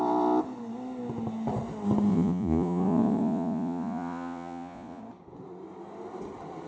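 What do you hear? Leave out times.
Several race cars going hard up a hill-climb course one after another, engines revving high and dropping in pitch through gear changes and braking as each passes close by.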